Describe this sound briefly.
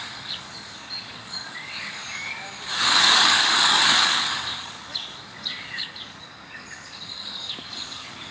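Small birds chirping in short, scattered calls over outdoor background noise.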